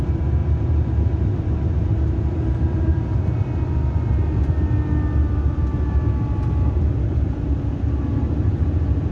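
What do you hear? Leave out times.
Cabin noise inside a Mercedes-Benz 2442 coach under way: a steady low drone of engine and road noise, with faint whines that glide up and down in pitch as the drivetrain speeds and slows.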